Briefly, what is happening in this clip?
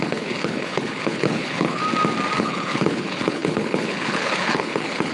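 Aerial fireworks display: a continuous barrage of rapid pops and crackles from bursting shells.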